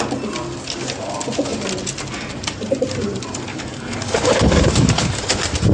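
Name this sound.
pigeon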